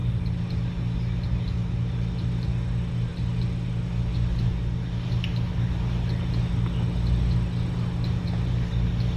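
A kitten lapping and smacking at soft wet food, faint small wet clicks at about four a second, over a steady low hum.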